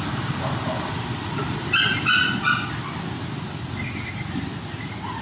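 An animal calling three times in quick succession, short high yelps about one and a half seconds in, over a steady low background rumble.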